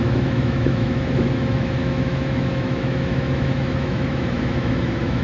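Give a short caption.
Steady electrical and mechanical hum of a powered-up Toyoda FA1050 horizontal machining center, a few steady tones held over a whir.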